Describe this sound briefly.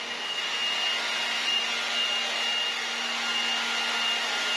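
Battery-powered leaf blower running steadily, a rush of air with a steady high whine, blowing dirt and dust off a barn aisle floor.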